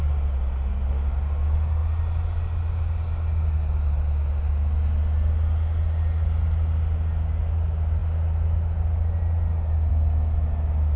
Tempelhofer Feld, Berlin, Deutschland - excavation work
around one of my favourite places, excavation work has started, an artificial pond for water management will be built. drone and hum of machines, and the motorway is quite present too today because of south west wind.
(Sony PCM D50, Primo EM172)
Berlin, Germany, December 2013